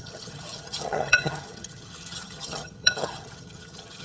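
Hand kneading and squeezing wet vital wheat gluten dough in a ceramic bowl: soft, faint squishing, with a few light clicks about a second in and again about three seconds in.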